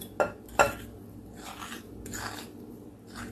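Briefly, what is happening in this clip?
A utensil scraping and clinking against a glass mixing bowl while sticky biscuit dough is scraped out onto the filling in a glass dish. The clinks and scrapes come irregularly, with a few sharper knocks among many softer ones.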